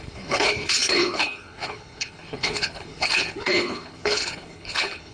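Repeated metal-on-metal blows, a steel bar striking the steel bearing housing on a jaw crusher's shaft to knock the bearing loose during a bearing change. There are about one or two sharp clanks a second, several of them ringing briefly, and the loudest comes about three and a half seconds in.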